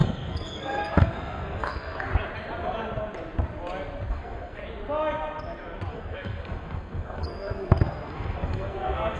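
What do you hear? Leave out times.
Dodgeballs thudding on a wooden sports-hall floor, a few sharp hits standing out, among many players shouting and chattering in a large echoing hall.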